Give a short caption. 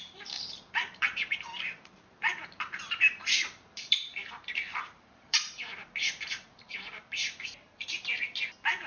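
Pet budgerigar chattering: quick runs of high-pitched warbles and squawks, broken by short pauses.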